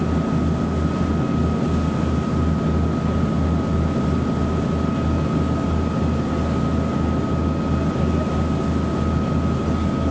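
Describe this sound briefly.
A boat's engine running steadily underway: a low, rapid throb with a steady high whine over it, under the hiss of water rushing past the hull.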